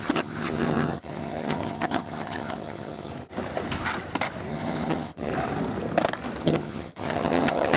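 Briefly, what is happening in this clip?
Skateboard wheels rolling over rough asphalt, a continuous gritty rumble broken by several sharp clacks of boards hitting the ground.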